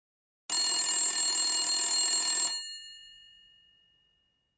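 An electric alarm bell rings loudly for about two seconds, signalling that the countdown has run out, then stops and its tones ring away.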